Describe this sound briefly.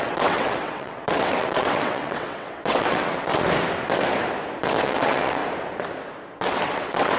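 Consumer firework battery cakes firing.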